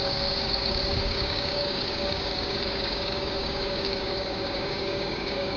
Sound effects > Vehicles
tampere bus16
bus passing by near Tampere city center
vehicle, bus, transportation